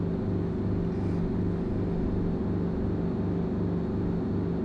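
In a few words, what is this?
hum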